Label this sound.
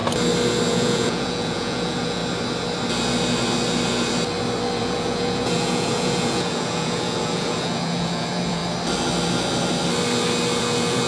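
knife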